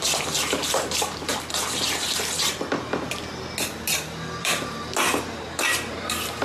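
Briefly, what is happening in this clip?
A spoon clinking and scraping against the bowl as mashed roasted eggplant is stirred together with crushed onion.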